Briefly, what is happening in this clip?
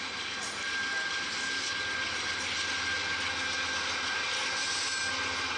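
Norfolk Southern freight train rolling past close by behind its diesel locomotive.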